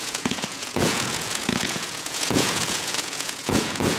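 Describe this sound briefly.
Fireworks going off in quick succession.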